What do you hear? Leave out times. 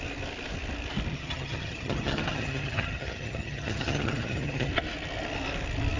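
Mountain bike riding fast over a rough dirt trail, heard from a camera on the rider: tyres crunching on loose ground with irregular bumps and rattles, and rumbling buffets on the microphone.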